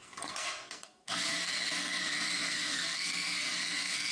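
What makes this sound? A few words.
food processor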